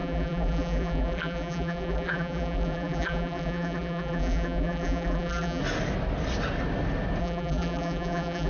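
Watercolour brush tapping three times against a plastic palette well while picking up red paint, then faint scratchy brush strokes on paper.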